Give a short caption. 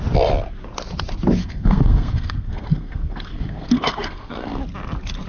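Water sloshing and splashing as a blue catfish held in a fish lip-gripper is lowered over the boat's side and released, with scattered knocks from handling.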